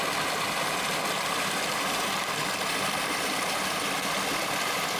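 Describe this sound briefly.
Mountain stream running over rocks in small cascades: a steady rush and splash of water.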